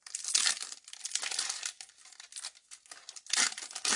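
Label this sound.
card pack wrapper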